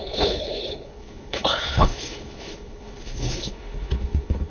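Breathy puffs of air blown into a balloon, with a sharp knock about two seconds in, then soft handling noises from gloved hands holding the inflated balloon.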